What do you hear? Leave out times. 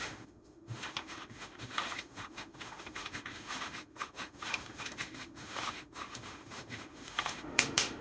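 A spatula stirring a panful of chopped nuts and pumpkin seeds in a frying pan as they roast: a continuous, irregular scraping and rattling of nuts against the pan.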